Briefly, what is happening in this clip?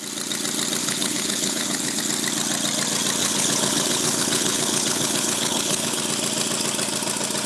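18 hp Briggs & Stratton go-kart engine running steadily, turning the belt drive and jackshaft.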